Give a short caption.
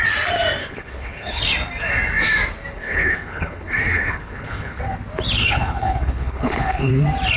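Crows cawing repeatedly, short separate calls scattered throughout.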